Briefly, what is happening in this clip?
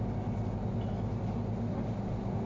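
Inside a city bus on the move: a steady drivetrain hum with road noise, and a faint whine that glides up and down in pitch a few times as the bus changes speed.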